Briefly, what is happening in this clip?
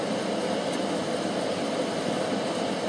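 Distant fireworks.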